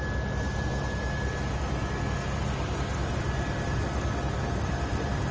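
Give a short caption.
Helicopter heard from inside the cabin: a loud, steady rotor and engine drone with a constant high-pitched whine over it.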